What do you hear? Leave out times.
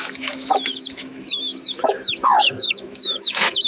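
A hen clucking and chicks peeping in many quick, high chirps as they feed, with several sharp knocks in between.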